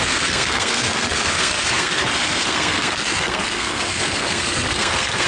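Steady wind rush over the microphone of a moving motorcycle, with the MH Drift 150's engine running faintly underneath.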